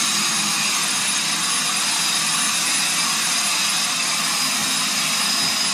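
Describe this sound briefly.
Stick vacuum cleaner running steadily while being pushed over the floor: a constant whine over a rush of air.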